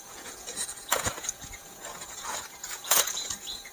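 Leaves and thin stems rustling and crackling as they are grabbed and pulled by hand, with two sharper snaps, one about a second in and one about three seconds in.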